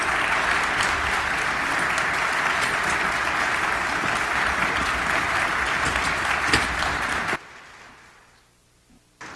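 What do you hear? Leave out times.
Large audience applauding.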